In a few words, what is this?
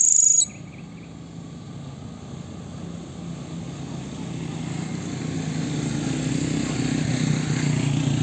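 parrot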